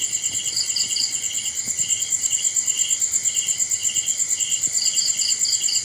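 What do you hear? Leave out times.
Night insects, crickets, calling together.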